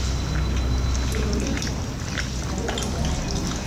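Close-miked chewing of braised pork: soft, wet mouth clicks and smacks scattered irregularly over a steady low hum.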